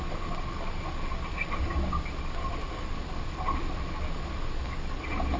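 Low rumble of wind and water lapping against a small boat's hull, swelling and dipping, with a faint steady hum and a few faint scattered knocks.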